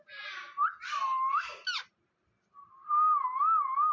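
Pet rose-ringed parakeet chattering in squawky, speech-like calls for about two seconds, then, after a brief pause, a long warbling whistle that wavers up and down in pitch.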